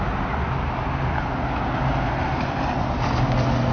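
Steady road traffic noise: a continuous low rumble and hiss of distant cars.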